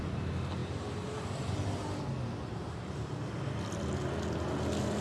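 Water poured from a plastic bucket over a person's head and splashing down onto the ground, with the splashing growing louder near the end. A steady low hum runs underneath.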